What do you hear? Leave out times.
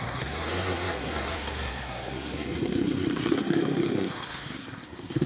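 Small youth ATV engines running and revving.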